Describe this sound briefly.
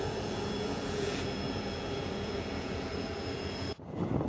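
Passenger train heard from a coach window.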